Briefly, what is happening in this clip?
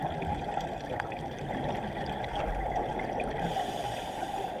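Scuba regulator breathing heard underwater through a GoPro's sealed housing.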